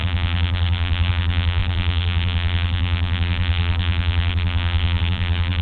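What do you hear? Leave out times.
ATV engine idling steadily, an even, rapid low throb.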